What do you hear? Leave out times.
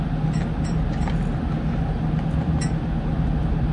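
Thin 22-gauge craft wire being handled and twisted by hand on a metal hoop, giving a few faint, scattered clicks and ticks as the strands touch each other and the hoop, over a steady low hum.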